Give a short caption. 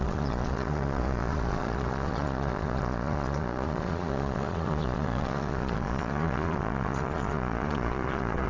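Street cat meowing.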